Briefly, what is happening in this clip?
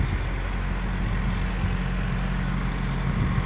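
Volvo FH truck's diesel engine idling steadily, a low even hum, with a couple of brief light knocks.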